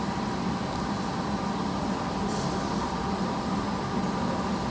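Steady background hum and hiss of a large open hall's ambience, with a couple of faint clicks along the way.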